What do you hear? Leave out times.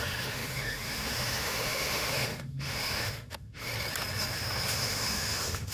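Small electric drive motor and gearbox of a radio-controlled Scania log truck whining in repeated bursts, stopping and starting many times as the stuck truck's wheels spin in mud.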